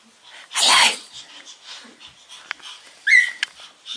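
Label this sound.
baby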